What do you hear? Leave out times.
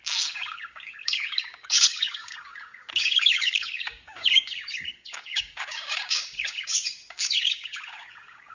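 Budgerigars warbling and chattering: a near-continuous run of fast chirps, clicks and squawks.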